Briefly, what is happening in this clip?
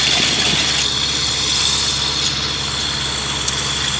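Farm tractor's diesel engine running steadily as it pulls a tillage implement across dry ground.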